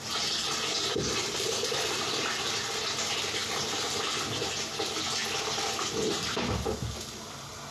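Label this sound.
water tap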